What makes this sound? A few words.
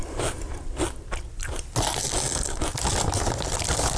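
chip chewing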